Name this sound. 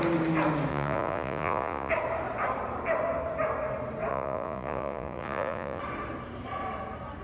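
dog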